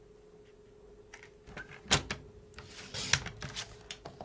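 Paper and craft tools handled on a work table: scattered taps and knocks with short paper rustles, starting about a second in, the sharpest knock about two seconds in.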